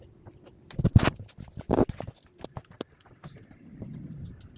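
Handling noise from a handheld phone being moved around: irregular knocks, taps and rubbing against the microphone, loudest between one and two and a half seconds in, then sparser.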